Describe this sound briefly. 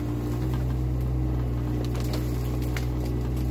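Excavator's diesel engine running steadily.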